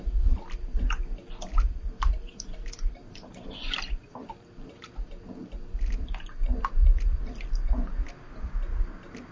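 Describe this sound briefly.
Silicone spatula stirring thin milk pudding mixture in a non-stick pot: liquid sloshing and dripping, with scattered small clicks and taps of the spatula on the pot and occasional low bumps.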